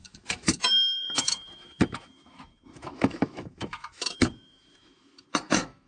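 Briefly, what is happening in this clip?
Fan clutch being turned by hand and unthreaded off the water pump shaft: an irregular run of clicks, knocks and scrapes of metal and plastic.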